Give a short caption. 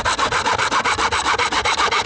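Hacksaw cutting through a Honda Dio's plastic engine cooling shroud.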